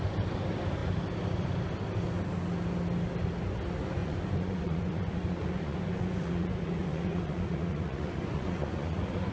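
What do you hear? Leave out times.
Ship's engines running with a steady low drone over rushing, churning water from a manoeuvring car ferry.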